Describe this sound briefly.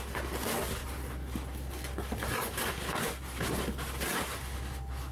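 A paper USPS Priority Mail flat rate envelope being torn open by hand.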